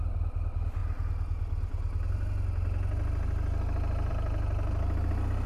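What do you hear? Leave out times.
Motorcycle engine running at low speed as the bike rolls slowly along a gravel lane.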